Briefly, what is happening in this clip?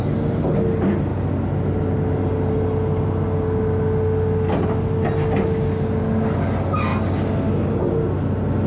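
Amphibious excavator's diesel engine running steadily under load.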